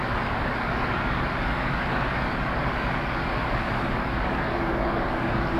Fairfax, Lee Jackson Memorial Hwy, Road traffic
USA, Virginia, highway, road traffic, binaural